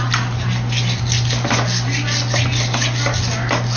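Toothbrush scrubbing a small Italian Greyhound's teeth: a quick, irregular run of scratchy strokes and clicks.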